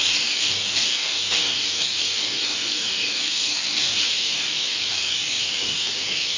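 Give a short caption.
Water pouring steadily from a rectangular chrome tap into a clear acrylic sink basin, a continuous splashing hiss.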